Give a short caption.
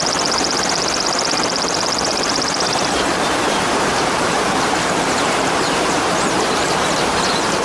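Waterfall pouring steadily, a continuous rushing noise.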